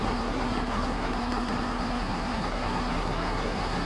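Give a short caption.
JCB 3DX backhoe loader's diesel engine idling steadily.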